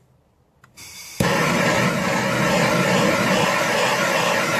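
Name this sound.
heat gun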